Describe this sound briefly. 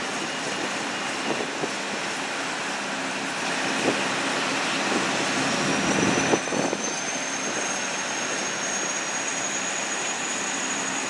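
Steady jet aircraft noise across an airport apron.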